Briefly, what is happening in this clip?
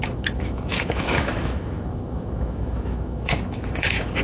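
Light handling of paper and vellum: scattered soft clicks, taps and rustles as a small piece of vellum is handled and pressed down onto a planner page.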